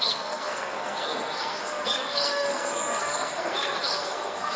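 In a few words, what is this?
hawfinch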